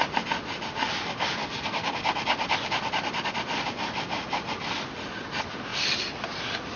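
Brown coloured pencil shading on paper: quick, repeated back-and-forth strokes of the lead rubbing the paper, a rapid dry scratching, with one longer stroke about six seconds in.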